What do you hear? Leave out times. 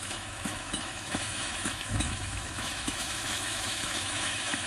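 Stir-frying in a miniature wok: sliced winged beans, chicken and chillies sizzling in hot oil.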